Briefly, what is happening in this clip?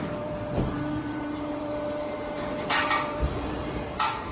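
Workshop machinery with a steady hum, broken by a few sharp metallic knocks.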